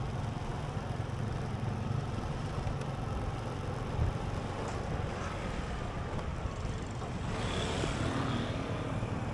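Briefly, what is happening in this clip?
Road vehicle engine and traffic noise with wind buffeting the microphone, a steady low rumble throughout.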